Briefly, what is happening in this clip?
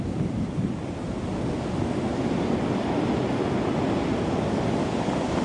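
Rough surf breaking and washing up a stony cobble beach, a continuous wash that swells and eases as each set of waves comes in. Wind buffets the microphone underneath.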